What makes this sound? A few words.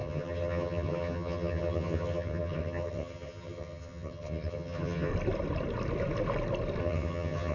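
scuba bubbles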